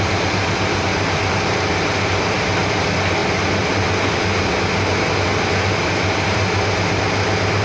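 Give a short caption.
Steady drone of running machinery: a strong low hum with an even hiss over it, like an air-conditioning or fan unit running.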